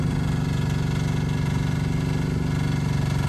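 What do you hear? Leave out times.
Lucla TX10 mini excavator's engine running steadily as the machine tracks across a gravel yard.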